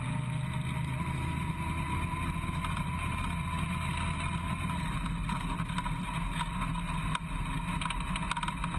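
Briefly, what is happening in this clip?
Off-road vehicle engine running steadily at low speed under the onboard camera.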